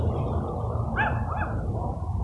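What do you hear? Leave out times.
A few short, high animal yelps.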